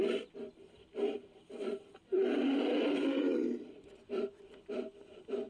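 Made-up creature call for the extinct glyptodont Panochthus, built from edited black bear noises and a Hercules beetle sound: a string of short bursts with one longer call of about a second and a half about two seconds in.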